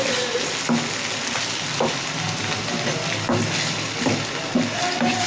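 Mutton mince with onion, tomato and green chillies sizzling as it is stir-fried in oil in a non-stick pan, the spatula knocking against the pan about once a second as it stirs.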